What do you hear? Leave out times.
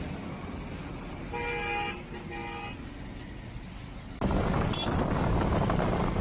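Motor vehicle running.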